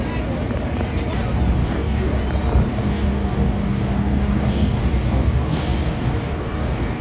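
Steady low rumble of idling fire-apparatus diesel engines on the fireground, with a short hiss about five seconds in.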